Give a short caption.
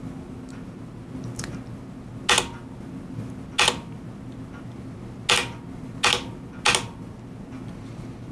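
Computer keyboard keystrokes.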